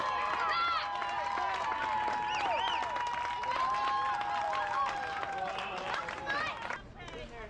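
Crowd of young players and spectators shouting and cheering, many voices overlapping with long held calls; it cuts off abruptly near the end.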